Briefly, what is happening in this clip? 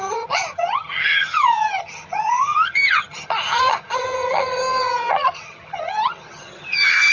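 Infant fussing: a string of short, whiny cries that bend up and down in pitch.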